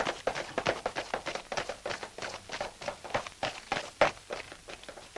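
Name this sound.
taps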